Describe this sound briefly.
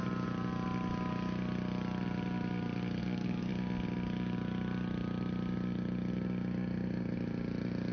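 A piston engine running steadily at one speed close by, starting abruptly. Over it a fainter engine note slowly rises and falls in pitch as a propeller aircraft flies overhead.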